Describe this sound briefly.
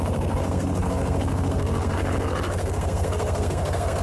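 Douglas A-1 Skyraider's Wright R-3350 18-cylinder radial engine running loud and steady at low power on the ground, turning its four-blade propeller.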